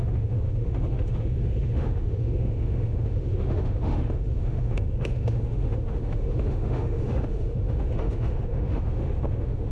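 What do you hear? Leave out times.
Wind buffeting the microphone of a bike-mounted camera while riding a road bike at speed, a loud steady low rumble mixed with tyre and road noise. A few faint clicks are scattered through it.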